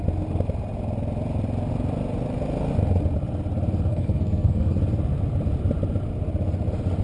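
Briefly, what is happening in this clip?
Motorcycle engine running as the bike is ridden along a dirt track, heard through a helmet-mounted camera.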